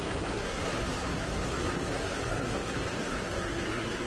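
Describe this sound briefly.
Creek water rushing and churning over a small drop into whitewater, a steady rush.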